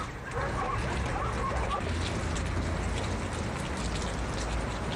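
Outdoor winter ambience. A few short high chirps come in the first two seconds, then scattered light ticks like falling rain or sleet, over a steady low rumble.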